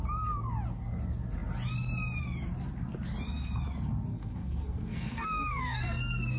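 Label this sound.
kitten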